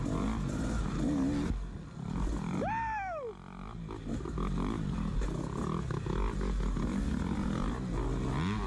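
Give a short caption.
Dirt bike engine revving up and down under race throttle, heard from the bike being ridden.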